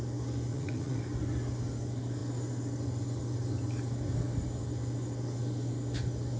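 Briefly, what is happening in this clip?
Steady low background hum in a small room.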